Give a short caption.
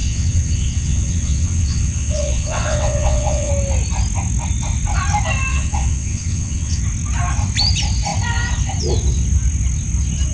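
Chickens clucking and calling off and on, in short separate bursts, over a steady low background rumble.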